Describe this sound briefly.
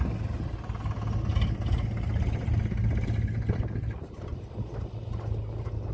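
Diesel engines of a JCB 3DX backhoe loader and a Swaraj tractor running.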